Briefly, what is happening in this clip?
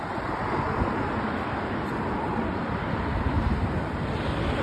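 Street traffic: cars driving past on a city road.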